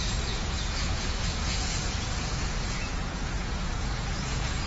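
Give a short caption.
Outdoor ambience: a steady low rumble and hiss with faint bird chirps.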